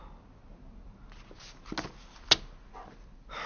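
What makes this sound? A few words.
sigh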